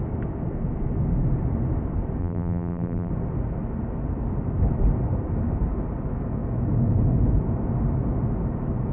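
Inside a moving Mazda RX-8, with its twin-rotor Wankel rotary engine: steady road and engine rumble at moderate speed. There is a brief knock about halfway through.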